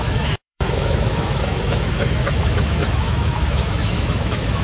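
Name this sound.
ambient noise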